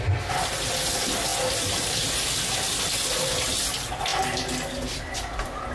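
Water running from a tap into a sink, starting just after the beginning and shut off about four seconds in.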